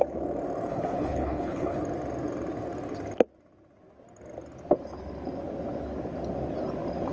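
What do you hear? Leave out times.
Bicycle riding along a city street, heard through a camera mounted on the bike: a steady rush of wind and tyre noise.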